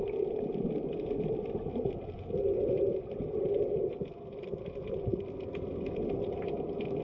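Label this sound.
water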